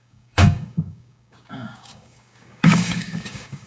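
Two dull thunks about two seconds apart, with a light tap just after the first and faint rustling after the second: knocks from objects being handled and set down.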